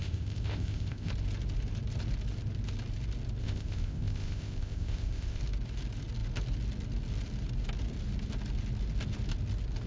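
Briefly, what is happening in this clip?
Rain falling on a car driving along a highway: many quick drop ticks over a steady low rumble of engine and tyres on the wet road.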